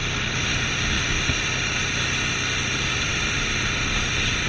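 Small motorboat's engine running steadily, with a steady hiss of water along the hull.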